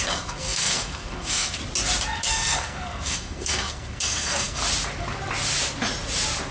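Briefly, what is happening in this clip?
Steel spatula scraping and clinking against a steel kadai as thick mushroom gravy is stirred, a quick run of strokes. Later the strokes thin out to a few separate clinks of the spatula on the pan and a small steel bowl as the gravy is served.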